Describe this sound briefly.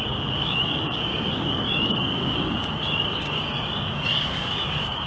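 A chorus of frogs calling without a break, a dense, high-pitched, pulsing call over a low rustling background.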